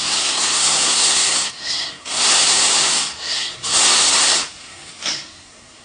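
A man blowing hard through pursed lips on a small metal tongs-like tool: three long breathy blows, the first the longest, with short puffs between them.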